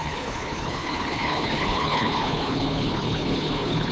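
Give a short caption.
Diesel engine of a Toro Dingo TX 525 compact tracked utility loader running steadily as it lifts a load with its arms.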